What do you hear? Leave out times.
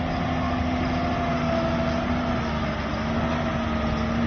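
Loaded heavy truck's diesel engine working on a rough dirt track.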